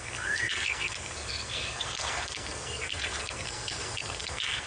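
Wetland ambience in shallow water: many scattered sharp little ticks and clicks over a low steady rumble, with one short bird chirp that rises and falls about half a second in.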